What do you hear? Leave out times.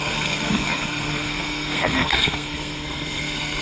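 Outboard motor on a small open boat running at a steady hum while underway, with rushing water from the hull and wake.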